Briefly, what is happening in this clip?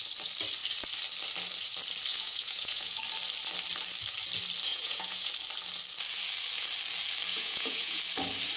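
Chopped potatoes, green capsicum and onions going into hot oil in a nonstick kadai.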